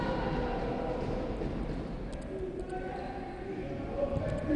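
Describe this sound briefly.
Ambience of a futsal match in a sports hall.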